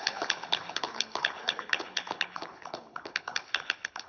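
A small audience applauding: a scatter of separate hand claps, dense at first and thinning out toward the end.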